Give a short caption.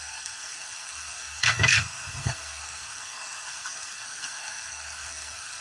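A metal spoon scooping seeds from a halved sweet melon and knocking against a ceramic plate.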